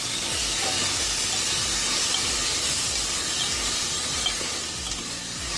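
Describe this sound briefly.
Browned onion and ginger-garlic paste sizzling in hot oil in a metal pot while a spatula stirs and scrapes through it. There are a few light clicks of the spatula against the pot.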